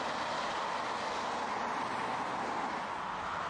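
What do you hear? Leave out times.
Heavy diesel lorries and cars driving past close by on a wet road: engines running under a continuous rush of tyre noise, swelling and easing slightly as vehicles come and go.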